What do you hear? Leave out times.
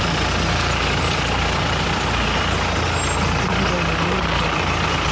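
Vehicle engine idling with a steady low rumble, heard from inside the vehicle, with indistinct voices in the background.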